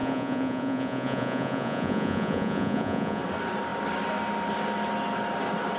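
Documentary soundtrack played over a hall's loudspeakers: a steady mechanical rumble with a low hum, whose pitch changes about one and a half seconds in.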